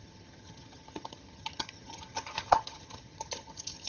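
Foil wrapper of a 2000 Topps Team USA basketball card pack crinkling faintly as it is handled and worked open at the crimped top. Scattered light crackles start about a second in and grow more frequent.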